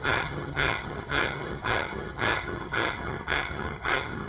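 Breath of fire, the kundalini yoga breath: short, sharp exhalations through the nose driven by pumping the navel, in a steady rhythm of about two a second.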